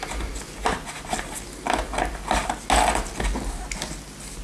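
A plastic screw cap being twisted shut on a plastic chemical bottle: a few faint scratchy clicks as the threads turn.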